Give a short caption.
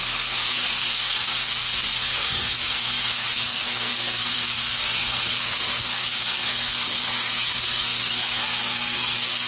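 Salmon head pieces frying in hot oil in a pan: a steady sizzle, with a few small pops in the latter part.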